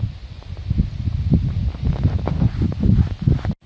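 Wind buffeting the microphone: an uneven, gusty low rumble with crackles, which cuts out briefly near the end.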